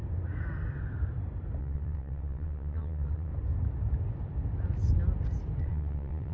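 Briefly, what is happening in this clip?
Steady low rumble of wind buffeting a phone's microphone outdoors.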